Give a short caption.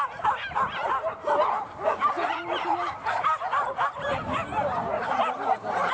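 A pack of leashed hunting dogs barking together without pause, worked up during a wild boar hunt.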